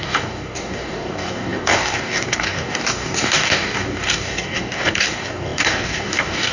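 Styrofoam takeout container and crinkle-cut fries being handled, crackling and creaking in irregular sharp clicks, the loudest about one and a half seconds in.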